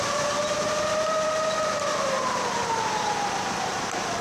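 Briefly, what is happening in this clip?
Fire engine siren sounding one slow wail.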